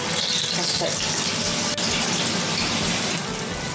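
Cabbage and urad dal vadas deep-frying in hot oil in an iron kadai: a steady sizzle and bubbling that swells about half a second in, as a fresh piece of batter goes into the oil.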